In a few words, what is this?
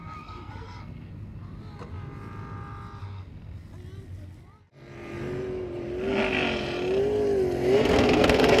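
SUV engine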